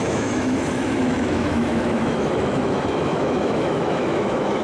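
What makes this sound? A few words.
freight train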